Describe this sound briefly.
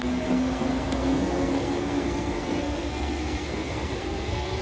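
JR 185 series electric train pulling away and passing close by, with the running noise of its wheels on the rails.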